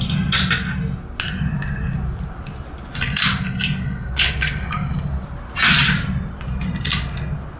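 Small plastic domino tiles clicking as they are pushed one by one into a plastic toy's loading magazine, a sharp click roughly every second, with a louder clatter of loose tiles near the end. A steady low hum runs underneath.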